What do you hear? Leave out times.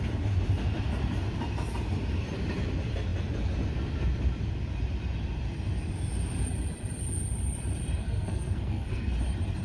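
Double-stack intermodal well cars rolling past on the rails, a steady loud rumble of steel wheels and cars.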